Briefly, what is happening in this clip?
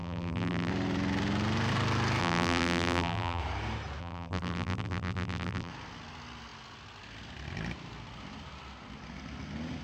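Off-road buggy engines revving up and falling back again and again in loud rising and falling sweeps as they climb over dirt mounds.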